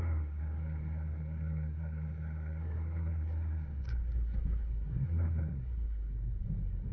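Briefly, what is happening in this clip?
Yamaha WaveRunner engine running at speed.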